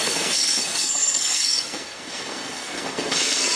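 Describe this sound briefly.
Freight cars of a passing mixed freight train (gondolas, flatcars, tank cars) rolling by on curved track, a steady loud rumble and clatter. Wheel flanges squeal on the curve, high whines that come and go several times.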